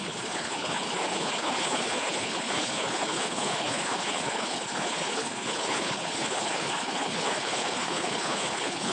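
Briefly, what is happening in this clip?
Waterfall of over 30 m plunging down a rock wall: a constant, even rush of falling water.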